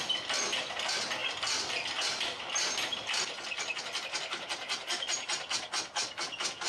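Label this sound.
hydraulic jack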